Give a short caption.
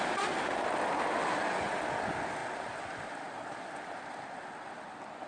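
Road traffic.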